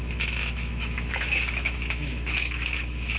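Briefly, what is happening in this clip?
A steady, loud low hum with many evenly spaced overtones and a hiss higher up, unchanged throughout. Scattered short clicks and knocks sit on top of it.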